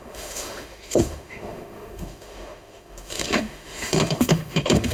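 Handling noises close to the microphone: a single sharp knock about a second in, then a quick flurry of clicks and crinkly rustling over the last two seconds.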